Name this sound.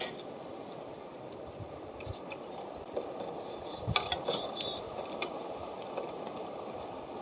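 birds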